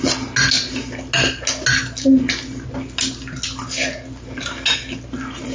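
Metal spoon clinking and scraping against a ceramic plate while scooping food: a string of separate sharp clicks at an irregular pace, over a faint steady low hum.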